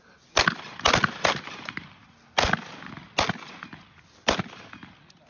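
Several shotguns fired at clay targets in a quick, uneven string: about seven shots over six seconds.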